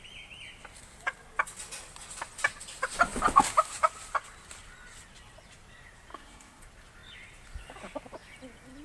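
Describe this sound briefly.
Pakistani Aseel chickens clucking at scattered intervals.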